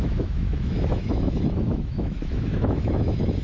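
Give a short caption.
Strong wind buffeting the microphone, a loud, steady rumble, over small waves washing against shoreline rocks.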